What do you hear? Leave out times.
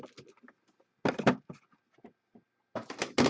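Cardboard trading-card box opened by hand and its foil card packs pulled out and stacked.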